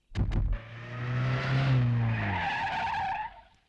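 A car engine catching after a couple of clicks, then running hard as tyres squeal while the car speeds off. The low engine tone sinks in pitch, and the sound fades out about three and a half seconds in.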